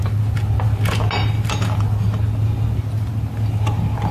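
A few faint metal clicks and clinks from a C-clamp being screwed down on a 4L60 transmission's servo piston, compressing the servo spring to expose its snap ring; one click just over a second in is louder. A steady low hum runs underneath.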